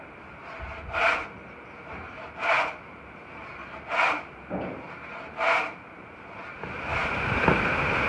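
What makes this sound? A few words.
pit saw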